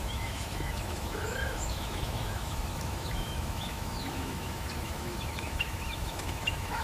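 Scattered short bird chirps and call notes, a few with a curving pitch, over a steady low outdoor rumble and a faint steady tone.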